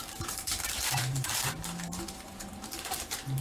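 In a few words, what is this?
card pack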